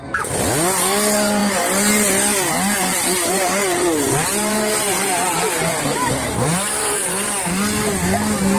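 A two-stroke chainsaw starting up suddenly about half a second in and then revved up and down over and over, its pitch rising and falling in repeated swells.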